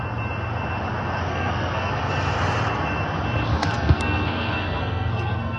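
Railroad grade-crossing bell ringing steadily over the low rumble of an approaching diesel freight train and road traffic, with a sharp knock about three and a half seconds in.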